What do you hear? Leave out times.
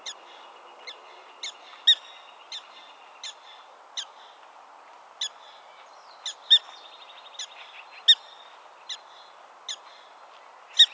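Black-tailed prairie dog alarm calls.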